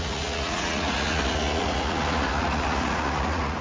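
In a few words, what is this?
jet engine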